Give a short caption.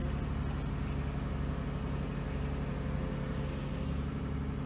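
An engine running steadily.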